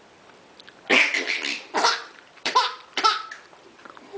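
A baby laughing in four short breathy bursts, about one a second.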